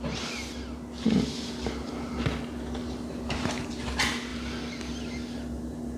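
Tarot cards handled and laid down on a cloth table cover: a few faint slides and rustles with one soft click about midway, over a low steady hum.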